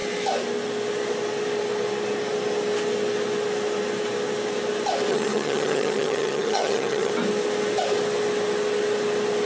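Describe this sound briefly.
A quick run of clicks as the bandsaw's upper blade guide is cranked down.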